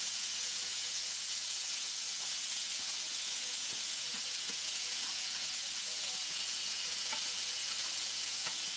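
Chicken breast fillet frying in olive oil in a pan: a steady sizzle with a few small pops.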